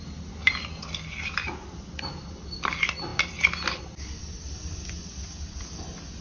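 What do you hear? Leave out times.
A spoon scraping and clinking against a stainless steel mixer-grinder jar as thick carrot paste is scooped out: scattered short knocks and scrapes.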